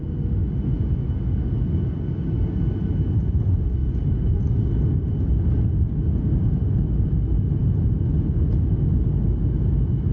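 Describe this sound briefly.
Cabin noise of a Boeing 737 rolling along the ground after landing, heard from a seat over the wing: a steady loud rumble of the jet engines and wheels, with a faint steady high whine.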